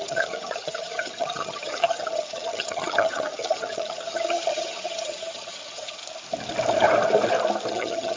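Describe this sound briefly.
A scuba diver's regulator breathing underwater.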